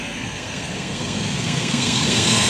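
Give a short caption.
Airbus A320 jet engines at takeoff power during the takeoff roll. After a faint steady hum.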